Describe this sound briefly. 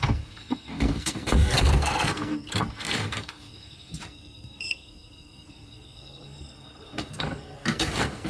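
Things being handled and set down in a small room, with rustling, knocks and clicks in bunches.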